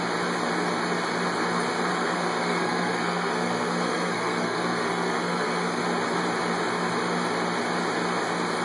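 A steady mechanical hum with an even hiss over it, unchanging throughout, with no crunches or splashes.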